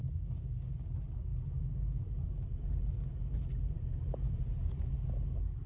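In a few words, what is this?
car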